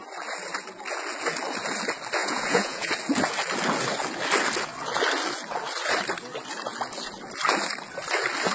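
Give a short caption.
Seawater floodwater splashing and sloshing: a steady watery noise broken by many short, irregular splashes.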